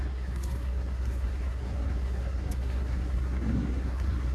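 A steady, low mechanical drone, an even engine-like hum that holds constant throughout.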